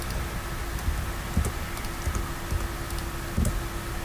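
Computer keyboard typing: scattered, irregular keystrokes, a few louder ones about one and a half and three and a half seconds in and near the end, over a faint steady hum.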